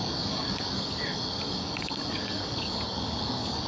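Steady high-pitched insect chorus, with a few short sharp clicks about two seconds in.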